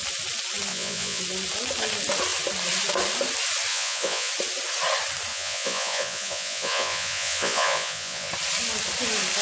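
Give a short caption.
Chicken pieces sizzling in a nonstick wok while a metal spatula stirs and turns them.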